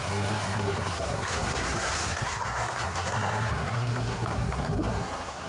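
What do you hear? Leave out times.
Vehicle driving on a gravel road: tyres crunching and crackling over the gravel, with the engine running underneath.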